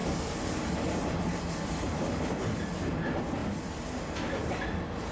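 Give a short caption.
Cabin noise inside a 115 series electric train car running along the line: a steady rumble with the wheels clicking over rail joints.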